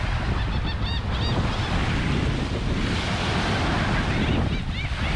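Small waves washing up on a sandy beach, with wind buffeting the microphone. Short high chirping calls come in two brief clusters, about half a second in and again near the end.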